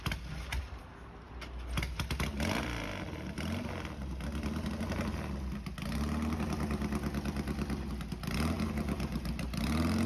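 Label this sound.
motorcycle engine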